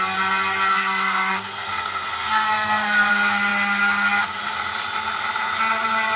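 Dremel-type rotary tool running steadily, spinning an olive-pit bead on a needle mandrel against 2000-grit sandpaper. Its motor whine shifts pitch slightly a few times.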